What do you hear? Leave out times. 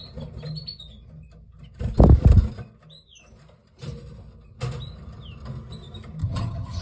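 Pair of canaries in a cage giving short, high, quick chirps throughout, with a few louder thumps among them.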